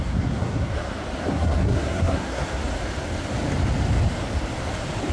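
Sea surf washing on a rocky shore, with wind buffeting the microphone; the surf swells up about two seconds in.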